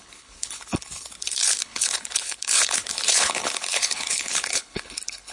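Foil trading-card pack wrapper being torn open by hand, crinkling and ripping in short bursts that start about one and a half seconds in and are loudest midway.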